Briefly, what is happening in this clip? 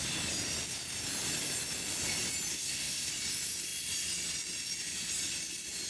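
Freight train of loaded coal hopper cars rolling past, its steel wheels squealing in several high steady tones over the rumble and clatter of the wheels.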